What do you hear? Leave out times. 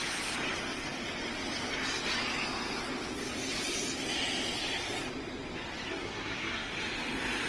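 Shop vacuum running, its hose sucking air and loose debris out of the engine's intake ports.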